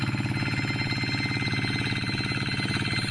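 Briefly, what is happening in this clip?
Single-cylinder diesel engine of a two-wheel hand tractor running steadily under load while ploughing, with a steady high-pitched ringing tone over the engine note.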